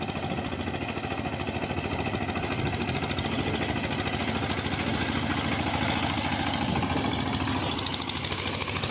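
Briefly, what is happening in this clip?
Kirloskar MegaT 15 hp single-cylinder diesel power tiller running under load as it puddles a flooded paddy field, with a rapid, steady chugging.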